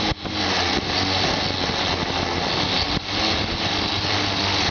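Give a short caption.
T580 quadcopter's electric motors and propellers buzzing steadily in flight, heard close up from the camera mounted on its frame. The loudness dips briefly a few times.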